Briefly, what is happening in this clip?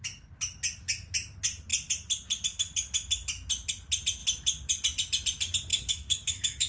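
Caged lovebird giving a long, rapid chatter of shrill chirps.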